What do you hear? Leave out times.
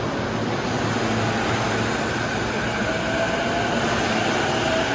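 Sotetsu 12000 series electric train pulling out and gathering speed: a rumble of wheels and running gear that grows steadily louder.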